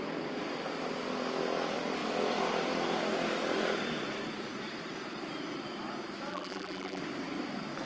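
An engine passing: a steady hum that swells about one and a half to three and a half seconds in, then eases off.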